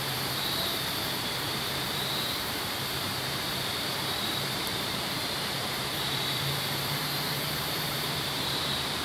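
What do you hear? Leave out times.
Steady rush of river water.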